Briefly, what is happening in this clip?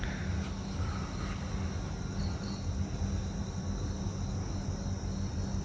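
Crickets chirping steadily and continuously, over a low steady hum.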